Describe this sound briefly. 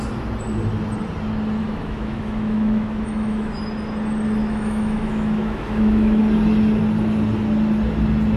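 Downtown street traffic.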